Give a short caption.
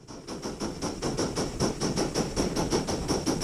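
Aster gauge 1 live-steam model of a DRB class 52 steam locomotive working a train.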